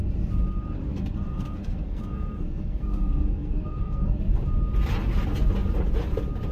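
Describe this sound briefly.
Hyundai HX220AL excavator's diesel engine running under load with a steady hydraulic whine.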